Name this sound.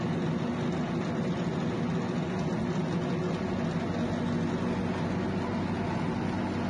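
petrol engine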